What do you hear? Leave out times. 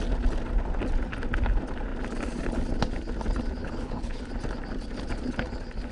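Canyon Spectral AL 7.0 full-suspension mountain bike clattering down a rocky, loose trail: tyres crunching and knocking over stones, chain and frame rattling in a dense, irregular stream of clicks, with a steady low rumble underneath.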